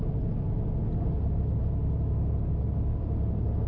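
Semi truck's diesel engine and tyres droning steadily inside the cab while cruising down the highway.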